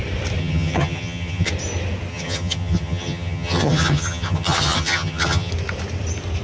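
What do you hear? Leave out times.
Indistinct background voices over a steady low hum.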